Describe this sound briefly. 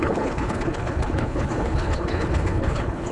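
Street ambience heard from a moving bicycle: a continuous low rumble of road and traffic noise.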